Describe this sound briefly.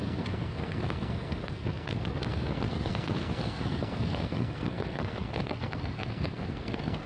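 Kawasaki ER-6n's parallel-twin engine running at road speed under heavy wind buffeting on the phone's microphone.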